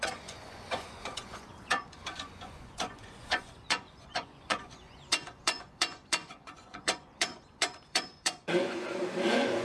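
Hammer blows on the steel steering knuckle and ball joint of a front suspension, sharp metallic strikes coming about two to three a second, more than twenty in all. About eight and a half seconds in they stop, and an intro sound of an engine revving takes over.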